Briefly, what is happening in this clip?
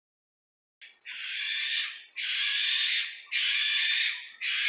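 Barn owl calling.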